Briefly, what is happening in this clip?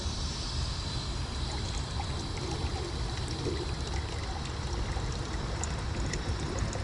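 Garden hose running water into a sewer cleanout pipe, a steady pouring trickle as the sewer line is filled for a water leak test.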